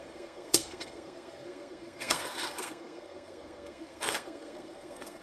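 Thin sheet-metal band handled against a metal disc and steel workbench: a sharp metallic click about half a second in, then two short scrapes, over a steady low hum.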